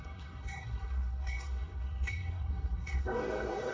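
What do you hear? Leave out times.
GE ES44AC diesel-electric locomotive passing close by with its engine rumbling and its bell ringing at a steady pace.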